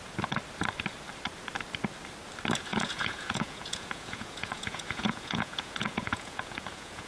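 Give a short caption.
Mountain bike clattering and rattling over a rough, rocky trail on a fast descent: irregular clusters of sharp knocks and clacks as the bike hits bumps.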